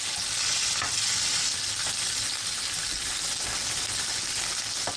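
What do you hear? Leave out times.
Trout frying in hot oil in a pan: a steady sizzle, with a few sharp clicks and crackles now and then.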